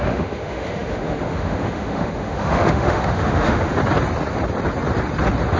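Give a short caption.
Road and wind noise from a moving vehicle at speed, with wind buffeting the microphone.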